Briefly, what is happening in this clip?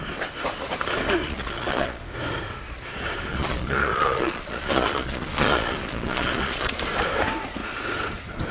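Mountain bike riding fast down a rough dirt trail: a steady rumble of tyres and air over the camera, with constant clicks, knocks and rattles from the bike jolting over roots and rocks.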